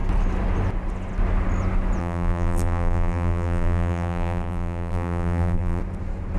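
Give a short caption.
Four-engined Airbus A340-600 jet engines running at high power for takeoff: a loud, continuous low rumble.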